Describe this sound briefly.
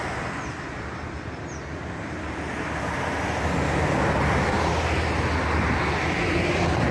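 Road traffic: a vehicle passes close by.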